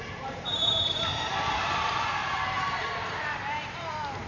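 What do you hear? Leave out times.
Basketball being dribbled on a hardwood gym floor during live play, with players and spectators calling out, all echoing in a large gym.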